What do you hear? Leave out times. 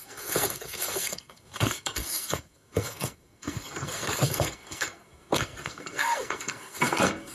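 Cardboard boxes being opened and torn, and LED tube lights and a light fixture being handled and set down, in a run of short clicks, rustles and knocks.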